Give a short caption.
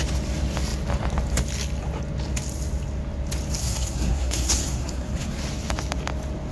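Fine sand thrown by hand against a fresh cement wall, the grains pattering onto the wet render and the ground below in several short spells, with scattered light clicks.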